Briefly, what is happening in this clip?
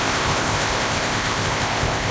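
Steady rain falling, a dense even hiss throughout.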